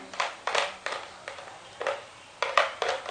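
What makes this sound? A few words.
plastic toys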